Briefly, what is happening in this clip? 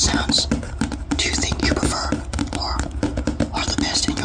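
Close-microphone ASMR sounds.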